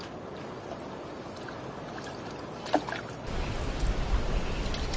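Small waves lapping steadily at a lakeshore, with a click about three seconds in. After about three and a half seconds the sound gets louder, with a low rumble of wind buffeting the microphone.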